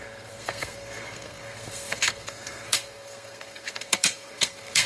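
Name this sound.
laptop parts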